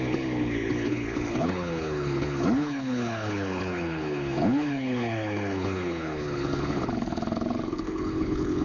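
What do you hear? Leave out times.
Yamaha YZ490 single-cylinder two-stroke dirt bike engine running under way.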